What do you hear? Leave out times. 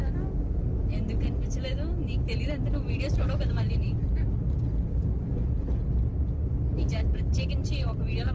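Steady low rumble of road and engine noise inside a moving car's cabin, under women talking.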